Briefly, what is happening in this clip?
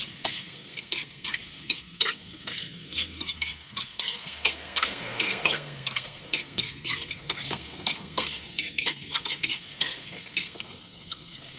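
Metal spatula scraping and tapping against an aluminium wok as onion, garlic and mushrooms sizzle in hot oil.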